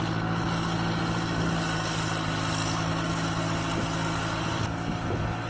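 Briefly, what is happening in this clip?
Aircraft tow tractor's engine running steadily with a low hum.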